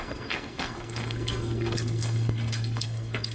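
Footsteps and a dog cart's spoked wheels crunching and clinking on gravel as a large dog pulls the cart through a turn, in many irregular sharp crunches.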